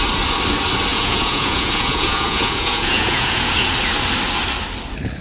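Heavy dump truck running with a steady rumble while loose gravel is loaded into its tipper body, a dense rushing noise over the engine. The noise eases about four and a half seconds in.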